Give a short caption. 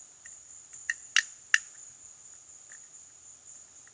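Scattered sharp clicks and taps of a phone camera being handled and rubbed against clothing.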